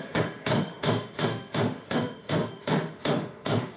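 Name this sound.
hammer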